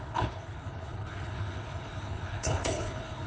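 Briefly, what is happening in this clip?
Metal utensils clinking against a stainless-steel saucepan as hotpot ingredients are moved around.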